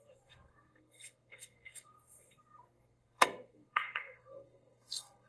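A four-ball carom shot: the cue tip strikes the cue ball with one sharp click, then the ball clacks into the object balls twice, ringing, about half a second later.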